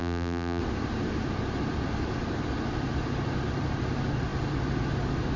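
Heavy truck's diesel engine running steadily in a low gear, holding the truck back on the downhill by engine braking alone, with neither retarder nor service brakes in use, heard from inside the cab. A steady low hum joins in about three seconds in.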